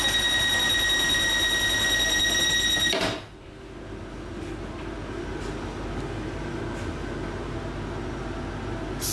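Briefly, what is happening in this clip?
Train door-closing warning tone sounding steadily.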